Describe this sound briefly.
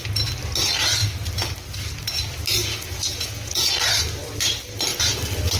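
Pieces of edible gum (dink) sizzling as they fry and puff up in hot ghee in an iron kadhai, while a steel spoon stirs them, scraping and clinking against the pan many times.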